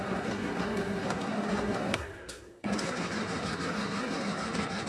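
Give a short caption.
Metal lathe running and turning a small metal part, a steady machine hum with cutting noise.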